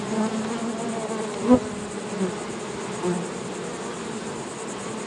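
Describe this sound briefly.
Many honey bees buzzing steadily around an open hive.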